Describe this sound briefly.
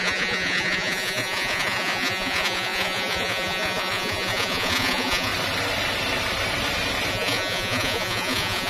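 Band sawmill blade cutting lengthwise through a large teak log, with a steady, even sawing noise over the hum of the mill's motor.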